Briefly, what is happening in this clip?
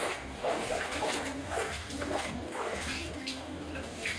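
Feet wading through shallow muddy floodwater on an indoor floor, with irregular sloshing and splashing steps, over a low steady hum.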